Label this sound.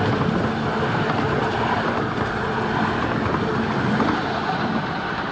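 steam train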